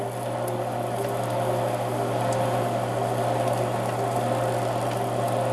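Presto Pizzazz rotating pizza oven running: a steady appliance hum as the tray turns, with light sizzling of the food on the hot pan, slowly growing louder.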